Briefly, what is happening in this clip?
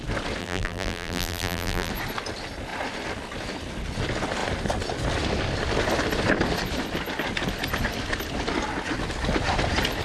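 Enduro dirt bike being ridden over rough off-road ground: the engine running under a constant clatter of knocks and rattles from the bike over the terrain.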